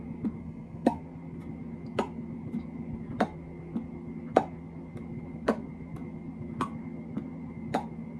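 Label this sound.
clicks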